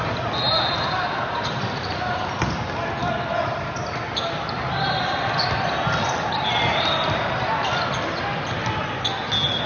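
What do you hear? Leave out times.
Indoor volleyball match din in a large echoing hall: many overlapping voices, with occasional sharp volleyball hits and short sneaker squeaks on the sport-court floor.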